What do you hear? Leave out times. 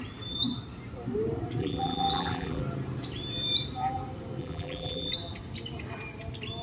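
Outdoor ambience: a steady high-pitched insect drone.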